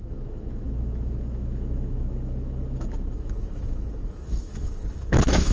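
Steady low rumble of a car's engine and road noise heard from inside the cabin, then a loud, short crash about five seconds in as it collides with another car.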